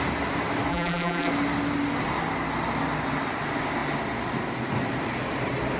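Kashima Rinkai Railway 6000 series diesel railcars pulling out and passing close by: diesel engines running and wheels rolling on the rails, a loud steady rumble. The engine hum drops lower about two seconds in as the cars go by.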